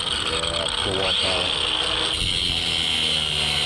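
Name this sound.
angle grinder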